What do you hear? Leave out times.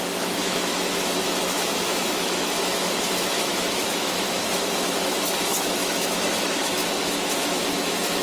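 Car driving along a gravel road: a steady hum of engine and tyre noise on loose gravel.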